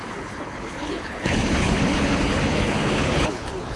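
Steady rushing outdoor noise with a low rumble under it, turning louder about one and a half seconds in and easing off shortly before the end.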